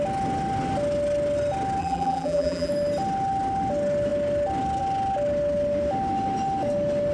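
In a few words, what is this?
level crossing alarm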